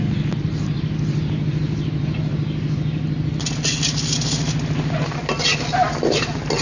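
A steady low hum, then from about three and a half seconds in, the scraping and rattling of seeds being stirred in a dry metal wok.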